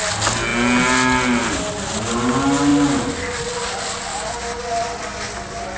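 Cattle mooing twice: a call about half a second in, then a second moo that rises and falls in pitch.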